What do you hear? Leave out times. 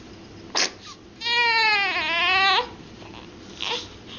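Three-week-old newborn crying.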